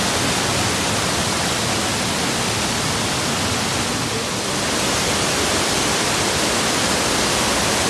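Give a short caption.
Mountain stream rushing over boulders in small cascades.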